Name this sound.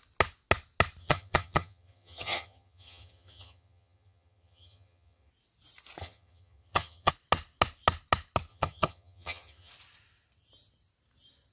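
bird; wood chopping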